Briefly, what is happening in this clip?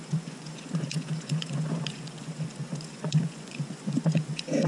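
Snorkeler breathing through a snorkel, heard muffled underwater.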